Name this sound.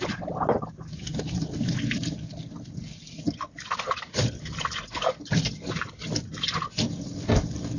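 sink water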